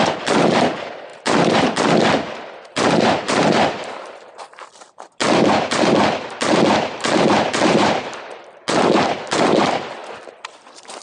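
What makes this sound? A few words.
rifle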